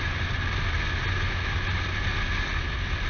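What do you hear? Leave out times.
Touring motorcycle engine running under way, heard from the rider's helmet with wind rushing over the microphone.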